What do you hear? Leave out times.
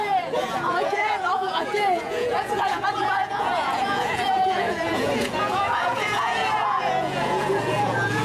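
Several women shouting and arguing over one another, their voices overlapping without a break, with street chatter behind.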